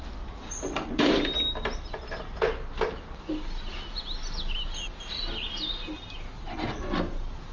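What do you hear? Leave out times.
Household objects being handled: rubbing and brushing.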